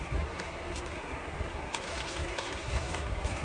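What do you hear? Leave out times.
A steady low rumble with a constant hum, broken by a few brief light clicks and taps.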